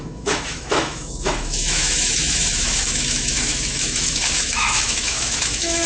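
Breaded chicken tenders frying in hot oil in a pan: after a couple of light knocks, a steady sizzle with fine crackling starts about one and a half seconds in.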